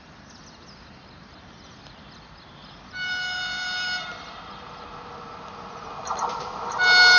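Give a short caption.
Vande Bharat Express electric trainset sounding its horn as it approaches.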